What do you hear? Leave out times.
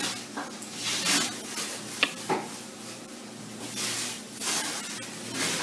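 White athletic tape being pulled off the roll and wrapped around an ankle for heel locks, heard as short noisy pulls several times over.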